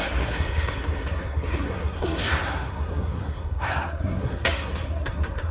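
Plate-loaded hip thrust machine being worked through reps: a loud clank of the loaded lever and plates at the start and a sharp click about two thirds of the way in. Hard breaths from the lifter come between them, over a steady low hum.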